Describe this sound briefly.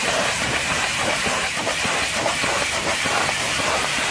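Hot-water pressure washer spraying through a long lance onto the metal side boxes of a flatbed truck: a steady hiss of the jet with a rapid, crackling spatter of water striking the panels.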